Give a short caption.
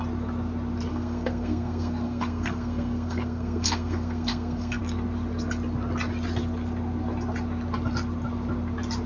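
Eating by hand at a table: soft chewing with scattered small clicks and taps of fingers and food on plates and wood, over a steady low hum.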